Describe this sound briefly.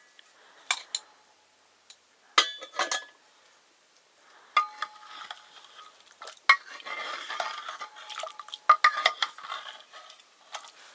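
Metal utensils clinking and scraping against metal dishes in irregular bursts.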